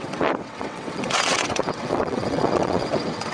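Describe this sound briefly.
Wind rushing over the microphone of a moving bicycle, rising and falling in gusts.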